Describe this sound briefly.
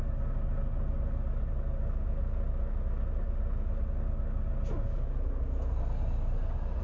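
Diesel engine of a Volvo semi-truck idling, heard from inside the cab as a steady low rumble.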